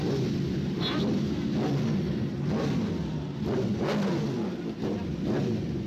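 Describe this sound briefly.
Motorcycle engines idling with repeated throttle blips.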